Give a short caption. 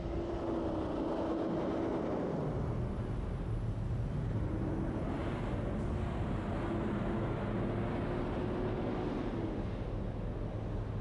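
A 2018 Nissan Armada's road and engine noise as the SUV rolls along and slows to a stop in traffic.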